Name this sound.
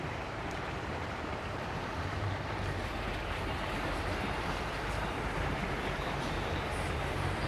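outboard engine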